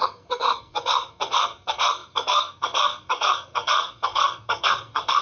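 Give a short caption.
Female chukar partridge calling.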